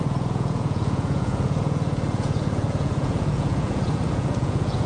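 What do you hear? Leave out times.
Steady low rumble of wind and rain noise on a moving action camera's microphone during a run on wet streets, with road traffic in the background.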